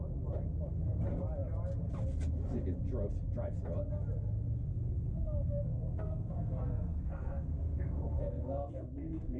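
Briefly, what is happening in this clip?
Indistinct talking over a steady low rumble.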